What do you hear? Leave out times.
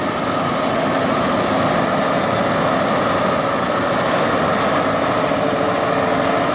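Diesel engines of Peterbilt semi trucks running steadily as the tractor-trailers pull slowly past.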